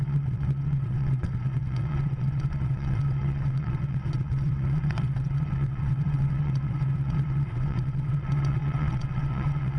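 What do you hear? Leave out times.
Steady wind buffeting and road rumble on a handlebar-mounted action camera on a road bike riding at speed.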